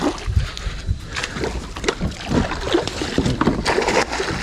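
Irregular knocks and bumps on a plastic fishing kayak and its gear, with water splashing from a hooked bowfin thrashing at the surface.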